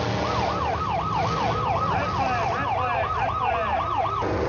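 Siren in a fast yelp, about three and a half rapid rise-and-fall sweeps a second, cutting off suddenly near the end, over the low running of derby car engines.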